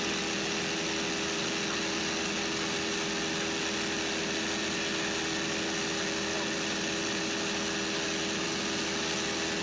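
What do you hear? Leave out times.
Cabin noise of a 1946 Stinson 108 light aircraft in flight: its six-cylinder Franklin engine and propeller droning loudly and steadily.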